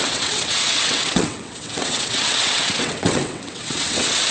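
Aerial fireworks going off overhead: a dense, continuous crackle of bursting stars, with two sharp bangs about one and a half and three and a quarter seconds in.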